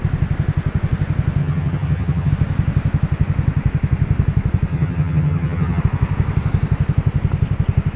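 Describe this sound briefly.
Motorcycle engine idling.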